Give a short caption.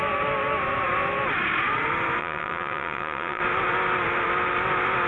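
Quadcopter drone's motors and propellers whining steadily, several tones at once that waver slightly.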